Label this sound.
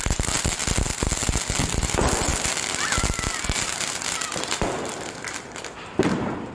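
firework fountain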